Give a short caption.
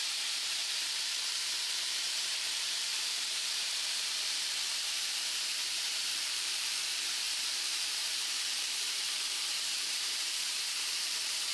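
Chicken pieces sizzling on a barbecue grill: a steady hiss that swells slightly now and then.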